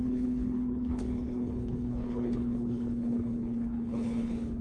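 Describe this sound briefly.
A steady motor drone with a low hum and overtones, holding one pitch and slowly fading, with a few faint clicks over it.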